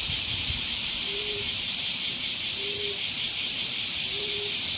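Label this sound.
dove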